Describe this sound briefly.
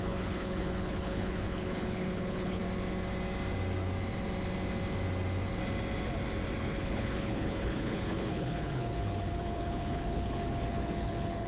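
Light helicopter's engine and rotor running steadily in flight, heard from inside the cabin as a loud, even drone with steady whining tones.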